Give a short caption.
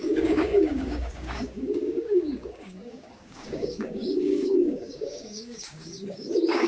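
Domestic pigeons cooing over and over in a small loft, the low throaty coos of several birds overlapping.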